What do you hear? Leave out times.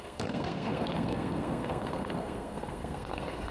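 Fireworks going off.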